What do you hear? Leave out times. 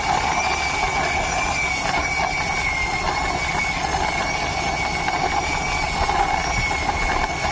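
Plastic toy car pushed slowly by hand along a rough concrete ledge, its wheels rolling with a steady hiss.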